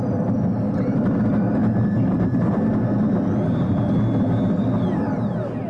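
Sped-up cabin noise from inside a moving Yutong E12 electric single-decker bus: a steady rush of road and drive noise with faint high whining tones. Near the end the sound dips briefly and the whining tones sweep quickly down and back up.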